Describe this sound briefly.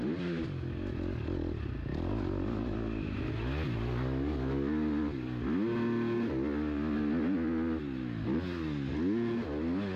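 KTM SX-F 250 four-stroke single-cylinder motocross engine revving hard and easing off again and again.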